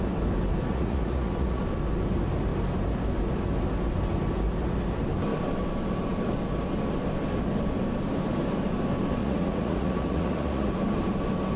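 Steady cabin noise inside an E-3A AWACS aircraft (Boeing 707 airframe) in flight: an even low drone of engines and airflow with a thin steady tone above it.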